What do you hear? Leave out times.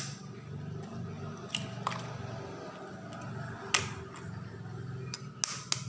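Scissors snipping, a handful of sharp separate clicks at uneven intervals, over a faint low hum.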